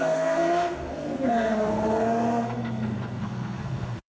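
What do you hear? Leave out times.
Infiniti coupe pulling away hard, its engine revving up and down with tires squealing.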